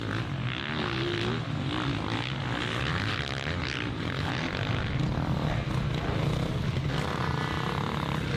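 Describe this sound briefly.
Four-stroke motocross bikes racing, their engines revving up and down repeatedly as they accelerate and back off.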